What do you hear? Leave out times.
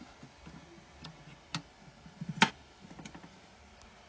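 Rustling and knocking with a few sharp metallic clicks.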